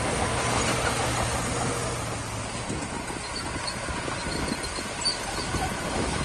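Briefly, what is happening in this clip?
Komatsu crawler bulldozer's diesel engine running steadily under load as the blade pushes gravel.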